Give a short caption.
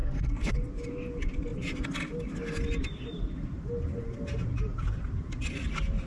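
A bird cooing in low repeated notes, with scattered clicks and knocks as the cover plate is fitted back onto the golf-cart motor unit's housing.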